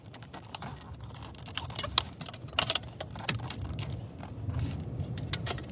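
Flathead screwdriver clicking and scraping against the sheet-metal case of a car CD player as its top plate is pried off its friction clips. Irregular light metallic clicks, with the sharpest a little after two seconds and near three seconds.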